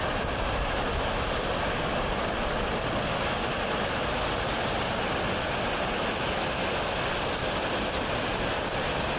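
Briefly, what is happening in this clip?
Creek in flood after heavy rain: fast, muddy water rushing steadily over and around its banks, grass and brush.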